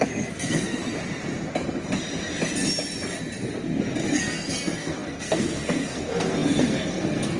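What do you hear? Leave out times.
Freight train cars rolling past: a steady rumble of wheels on rail with irregular sharp clacks and short bursts of high wheel squeal.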